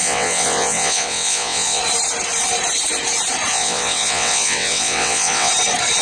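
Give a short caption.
Horizontal band sawmill blade running and cutting through a large log, a steady rasping hiss with a fast, even ticking in it.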